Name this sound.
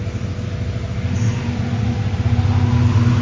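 motor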